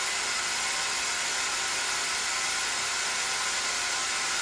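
Mazak CNC lathe running a circle-milling cycle: the live-tooling spindle spins an end mill inside a bore as it works outward from the center in a circle. A steady, even whir with a mix of fixed tones throughout.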